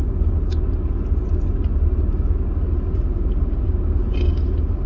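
A person chewing a bite of fried chicken sandwich with the mouth closed, with a few faint mouth clicks, over a steady low rumble inside a parked car.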